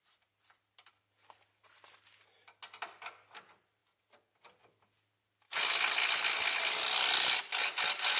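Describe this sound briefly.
A 19 mm control-arm bolt being run in.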